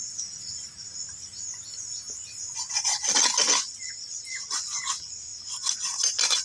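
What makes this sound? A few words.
knife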